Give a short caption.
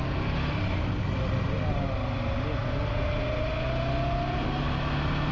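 Motorcycle engine running steadily under loud road and wind noise.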